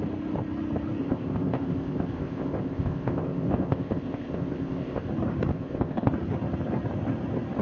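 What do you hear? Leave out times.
On-board sound of a motorcycle being ridden: the engine running under way with wind rushing over the microphone.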